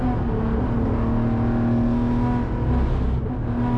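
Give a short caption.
Nissan Fairlady Z (S30) race car's 3.1-litre L28-based straight-six on Solex carburettors under load at racing speed, picked up by the onboard camera's microphone. The engine note repeatedly climbs and drops.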